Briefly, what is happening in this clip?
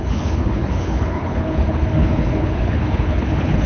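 Seoul Subway Line 3 train approaching the station, still out of sight: a low rumble that grows steadily louder.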